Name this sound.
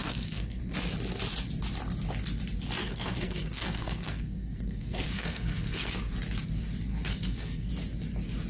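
plastic packaging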